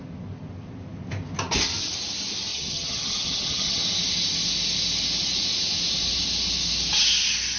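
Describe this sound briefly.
M7 railcar toilet flushing: a few sharp clicks from the seat lid being lifted.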